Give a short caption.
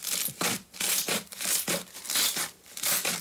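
Thick slime being kneaded and squeezed by hand, crackling and popping: soft, separate crackles that grow denser. After a brief pause near the two-thirds mark, they turn into much louder, dense crackling.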